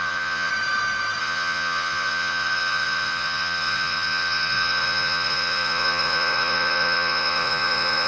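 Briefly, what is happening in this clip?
Model ZSSK class 381 (Siemens Taurus) electric locomotive's sound decoder playing the traction-motor whine of a train pulling away.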